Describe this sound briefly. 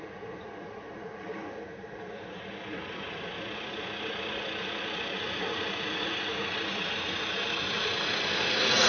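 Cello bowed with heavy pressure.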